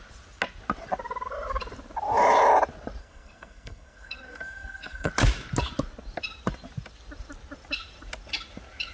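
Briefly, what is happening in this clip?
An axe splitting firewood on a wooden chopping block.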